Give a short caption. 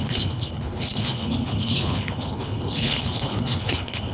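Outdoor night ambience: irregular light crackles and clicks over a low, steady rumble.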